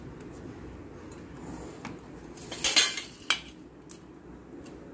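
Rolling pin knocking and clattering against a rolling board: a few light knocks, a louder clatter about three seconds in and a sharp knock half a second later.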